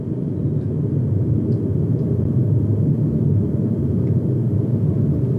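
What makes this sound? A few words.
computer fan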